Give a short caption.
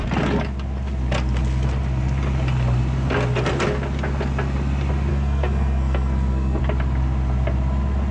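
Kubota KX121-3 mini excavator's diesel engine running steadily, with a hydraulic whine that comes and goes as the arm and bucket move.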